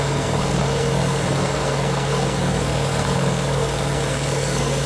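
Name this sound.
belt sharpener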